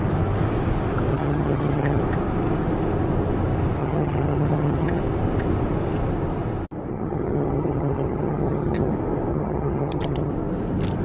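Steady road and engine noise inside a car's cabin cruising at highway speed. The sound cuts out for an instant about six and a half seconds in, then carries on as before.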